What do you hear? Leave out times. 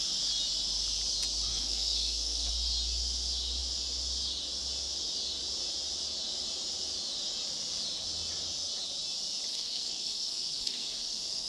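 Steady chorus of insects, a continuous high shrill with a pulsing rhythm.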